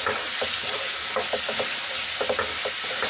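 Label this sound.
frying food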